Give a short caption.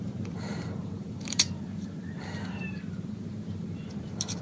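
A small hook scorp scraping and paring wood out of the broken end-grain face of a plane tote, hollowing it slightly. It makes quiet, irregular crisp scrapes and clicks over a low steady hum.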